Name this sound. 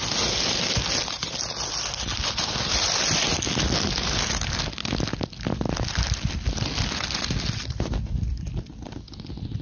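dry leaves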